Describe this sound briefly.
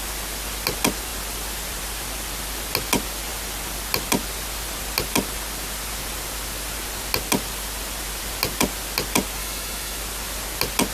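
Computer mouse button clicks: single clicks and quick double-clicks at irregular intervals, over a faint steady hiss.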